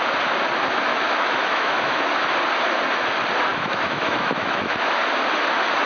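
Heavy monsoon rain pouring down in a loud, steady rush.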